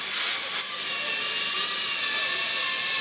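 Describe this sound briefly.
Drill running as it cuts the bore of a wing attach fitting: a steady hiss under a high whine whose pitch sags and recovers several times as the bit loads up in the metal.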